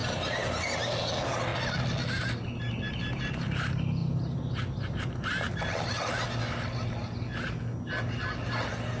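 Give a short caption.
Small electric RC trucks driving in over gravelly asphalt.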